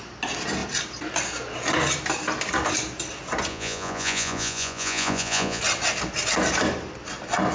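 A knife scraping around the inside of an aluminium tube cake pan to loosen a baked cake from the sides: repeated short, irregular strokes of metal rasping against the pan.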